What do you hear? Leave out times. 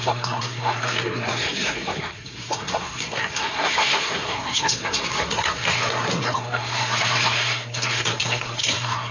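Chickens clucking.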